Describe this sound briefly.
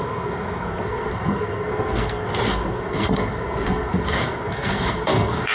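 Pool balls on a billiard table.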